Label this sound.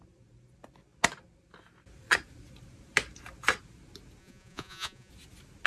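plastic packaging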